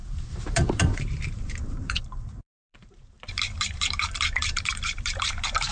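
Raw eggs cracked on the rim of a mixing bowl and dropped in, with two sharp cracks about half a second in. After a brief gap, a plastic fork beats the eggs in the bowl in a fast run of clicks and scrapes against the bowl.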